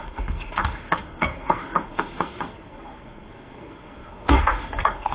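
Table tennis rally: a celluloid ball clicking off the rubber bats and the table in quick alternation for about three seconds. Near the end, after a short pause, comes a sharper hit followed by a few lighter ball bounces.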